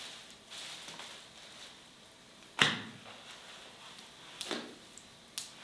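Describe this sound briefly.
Three sharp knocks of something hard being set down or struck, with soft rustling of handling between them.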